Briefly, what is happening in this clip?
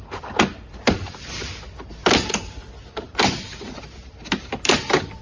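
Plastic retaining clips of a Scania truck's inner door panel snapping loose as the panel is pried off, about a dozen sharp clicks and snaps.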